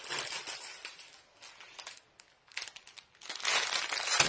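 Plastic packaging crinkling as shrink-wrapped bundles of small zip bags of diamond-painting drills are picked up and handled, in irregular bursts, loudest near the end.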